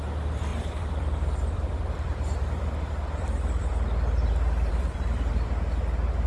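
Diesel engines of a passenger river cruise ship running with a steady deep throb as the ship passes close by, growing a little louder midway.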